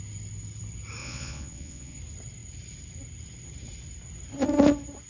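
Annual cicadas singing: a steady, high-pitched drone throughout, with a brief loud burst about four and a half seconds in.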